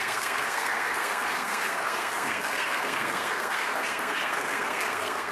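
Audience applause: many people clapping, dense and steady, starting suddenly and much louder than the speech around it.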